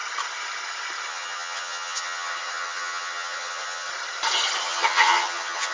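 Food sizzling steadily in a lidded frying pan. A few light clicks come through, and about two-thirds of the way in plastic packaging crinkles for a second or so.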